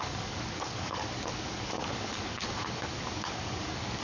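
Plastic Blu-ray case and its clear plastic sleeve handled in the hands: about a dozen faint, irregular clicks and crinkles.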